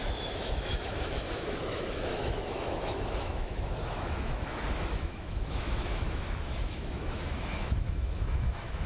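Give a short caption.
Boeing 727 tri-jet on landing approach, its three tail-mounted JT8D turbofan engines running with a deep rumble and a thin high whine.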